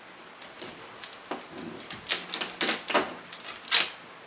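Hands pressing and patting a sheet of paper with double-sided tape against a wall: a faint string of short, irregular taps and paper rustles.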